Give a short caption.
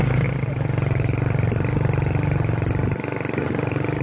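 Motorcycle engine running under way on a rough dirt trail.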